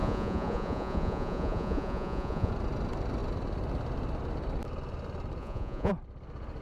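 Motorcycle engine running steadily. A short pitched sound about two-thirds of the way through, after which the overall noise drops somewhat quieter.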